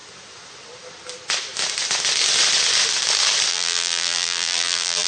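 Firework ground fountains hissing and crackling. They start suddenly about one and a half seconds in and keep up a dense, steady crackle of many small pops.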